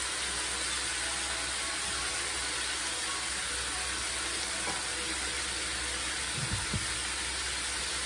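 Chunks of beef sizzling steadily in a frying pan, with a couple of soft knocks about seven seconds in.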